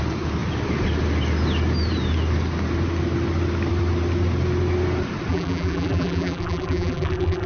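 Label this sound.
low drone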